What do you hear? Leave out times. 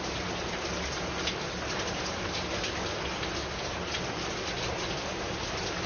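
Heavy rain falling steadily: an even hiss with many sharp individual drop hits through it.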